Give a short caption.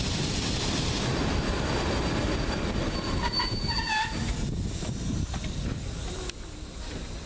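ČD class 163 electric locomotive arriving with its train of coaches.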